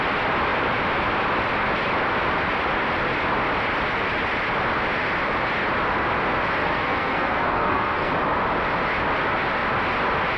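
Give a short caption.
Steady loud rushing noise of wind and spinning propellers picked up by the onboard camera of a Mini Drak FPV quadcopter in fast flight, with a faint steady tone under it.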